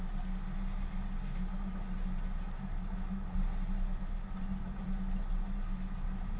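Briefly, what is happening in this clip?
Tyne & Wear Metro train running along the line, heard from the driver's cab: a steady hum with a low rumble of the wheels on the rails.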